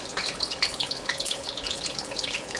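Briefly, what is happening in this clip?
Egg rolls deep-frying in hot oil.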